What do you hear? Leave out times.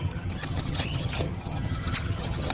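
Foil-lined chocolate truffle wrapper crinkling and crackling as it is peeled open by hand, in many quick irregular crackles.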